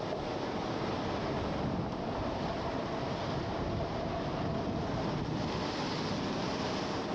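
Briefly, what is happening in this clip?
Storm waves crashing against a rock seawall under heavy wind buffeting the microphone, a dense steady rush.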